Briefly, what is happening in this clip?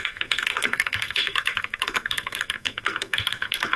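Fast, continuous typing on a Kyuu custom mechanical keyboard with a brass plate, lubed C³ Tangerine R2 linear switches with UHMWPE stems, GMK keycaps and no sound dampening: a dense stream of keystroke clacks with only brief pauses.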